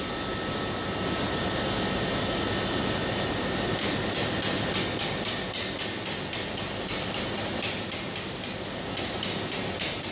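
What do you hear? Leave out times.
Metal spatulas scraping and tapping on the frozen steel plate of a rolled-ice-cream machine as the ice cream is pushed into rolls, in several runs of rapid clicks. A steady machine hum runs underneath.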